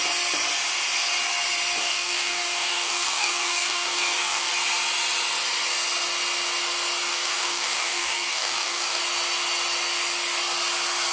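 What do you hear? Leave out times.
Handheld hair dryer switched on and running steadily, blowing air over wet acrylic pour paint, with a steady motor hum under the rush of air.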